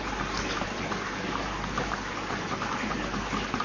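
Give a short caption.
A plastic stick stirring a molasses-and-EM4 mixture in a clear plastic cup.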